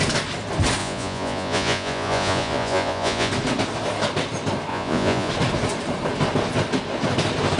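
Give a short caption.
Train wheels running over the track, heard from inside the train.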